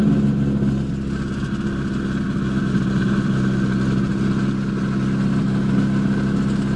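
Kolb Firefly ultralight's engine running steadily at low throttle with an even pitch while the aircraft taxis on grass.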